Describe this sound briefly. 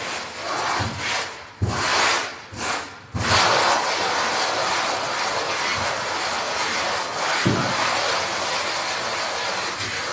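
Hand float rubbing over a wall coated in fine finishing mortar.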